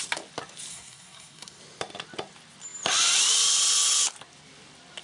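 Ryobi power drill running for just over a second, backing a bolt out of the engine's sheet-metal air-deflector panel, as a steady whine about three seconds in. Before it, a few light clicks and knocks as the drill is set on the bolt.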